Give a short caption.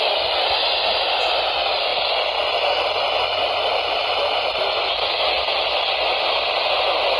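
Steady radio static: an even hiss from a radio receiver, with no clear voice coming through.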